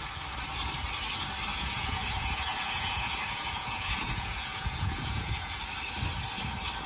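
Steam train pulling away into the distance, a steady hiss heard under uneven low rumbling of wind on the microphone. The sound cuts off suddenly near the end.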